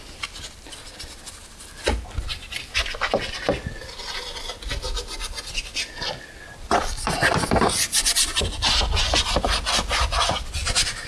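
A small detailing brush scrubbing the plastic fluid and oil-filler caps in an engine bay: a few faint taps, then a quick run of short scratchy strokes starting about seven seconds in.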